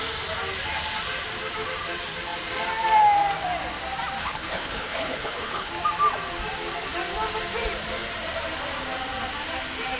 Estacao da Regua, Portugal. Mapa Sonoro do rio Douro. Peso da Reguas railway station. Douro River Sound Map
10 July 2010, 16:45